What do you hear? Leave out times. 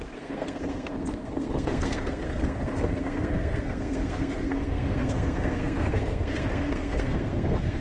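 Mountain bike descending a dry dirt trail: tyres crunching and rattling over loose dirt and rocks, with frequent sharp knocks from bumps.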